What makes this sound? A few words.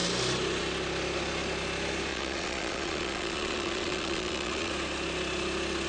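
engine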